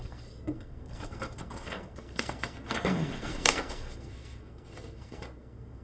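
Paper rustling and crinkling as a folded poster is unwrapped and opened out by hand. It comes as short irregular rustles, the loudest one a little before three and a half seconds in, then quieter.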